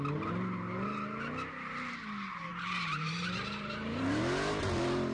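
Dodge Charger Hellcat's supercharged V8 revving up and down, the revs climbing near the end, while the spinning rear tires squeal steadily in a smoky drift.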